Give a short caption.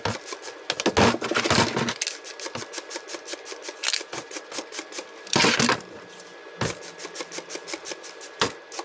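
Plastic chainsaw housings and parts being scrubbed and handled in a plastic tub: runs of quick brushing and scraping strokes, with a few louder clatters of parts being knocked and moved.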